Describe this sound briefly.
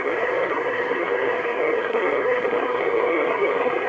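Weak slow-scan television (SSTV) signal from the International Space Station on 2 m FM (145.800 MHz), heard through the speaker of an ICOM IC-746PRO receiver. It is mostly steady hiss and static.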